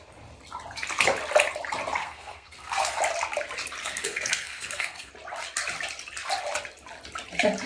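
Bath water splashing and sloshing in irregular bouts as a person washes in a bathtub.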